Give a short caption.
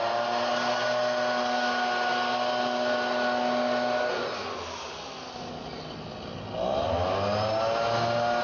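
Backpack leaf blower's two-stroke engine running at full throttle.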